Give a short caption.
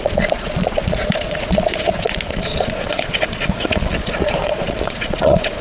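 Muffled underwater sound through a GoPro's waterproof housing: water sloshing and gurgling around the camera, with many small scattered clicks and crackles.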